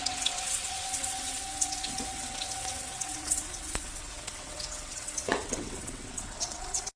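Gram-flour-battered brinjal slice (badanekayi bajji) deep-frying in hot oil in an aluminium kadai: a steady sizzling hiss with many small crackles. It cuts off abruptly near the end.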